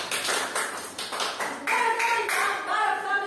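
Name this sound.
hand clapping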